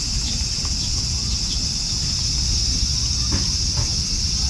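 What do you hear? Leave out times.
Steady high-pitched chorus of chirping insects, with scattered small clicks and a low rumble underneath.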